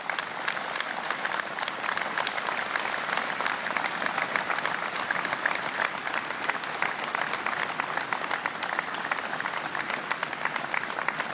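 Crowd applauding: many hands clapping in a dense, steady patter that swells up at the start and eases slightly near the end.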